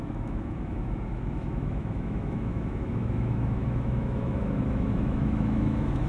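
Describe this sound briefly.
Cabin sound of a 1973 Mercedes-Benz 450SEL's 4.5-litre V8 and road noise while driving.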